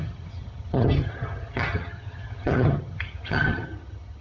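Footsteps going down stone stairs, five steps about a second apart, each a sharp knock that echoes briefly in a small stone crypt.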